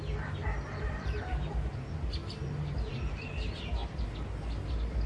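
Birds chirping and calling outdoors, with many short high calls throughout, over a steady low rumble.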